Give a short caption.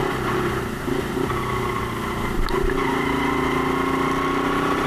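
Romet Ogar Caffe 125's single-cylinder 125 cc engine running under way, its pitch rising and falling as the bike speeds up and eases off.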